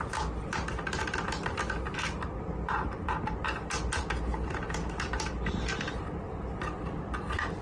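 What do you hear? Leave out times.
Irregular small clicks and taps of a screwdriver working screws out of a small air compressor's plastic housing, and of the plastic parts being handled.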